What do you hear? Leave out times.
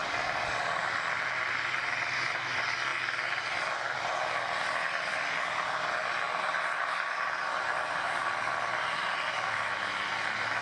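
Diesel farm tractor engines running hard at full throttle while pulling a weight-transfer sled, loud and continuous.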